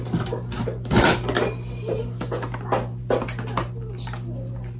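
Clicks and light clatter of small objects being handled, with one sharper knock about a second in and a few smaller clicks over the next couple of seconds.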